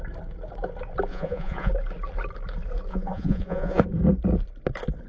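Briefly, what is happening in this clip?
Underwater camera audio during a spearfishing dive: a steady muffled rush of water against the camera, dotted throughout with many short clicks and crackles.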